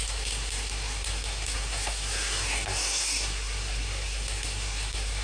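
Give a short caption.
Scattered clicks of a computer mouse and keyboard over a steady low hum.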